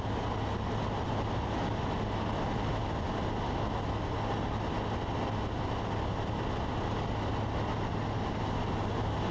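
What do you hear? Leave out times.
Light aircraft in flight heard from inside its cabin: a steady, loud drone of engine and propeller with rushing air noise, unchanging throughout.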